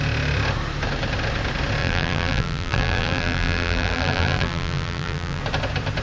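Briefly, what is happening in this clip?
Jeep Cherokee XJ engine running at low revs as the Jeep crawls up a rutted dirt trail, a steady low rumble with scattered clicks.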